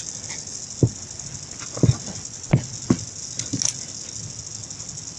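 Scattered light clicks and taps of hard plastic Bakugan toy pieces being handled and set down, five or so separate ones, the loudest about halfway through, over a faint steady hiss.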